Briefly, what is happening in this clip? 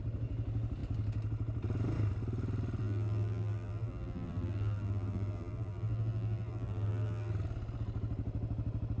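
Honda 400EX-type sport quad's single-cylinder four-stroke engine running on a trail ride, its note rising and falling as the throttle is worked, with the machine rattling over the rough ground.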